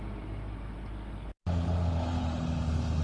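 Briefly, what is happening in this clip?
Highway traffic noise.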